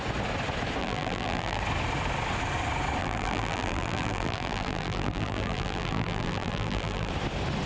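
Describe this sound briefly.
Sodi kart engine running hard on track, its pitch rising and falling, under heavy wind noise on an onboard camera microphone.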